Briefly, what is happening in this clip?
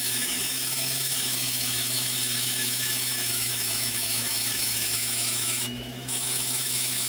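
Rotary carving tool with a cylindrical diamond burr grinding wet fire agate: a steady motor hum under a high, gritty grinding hiss.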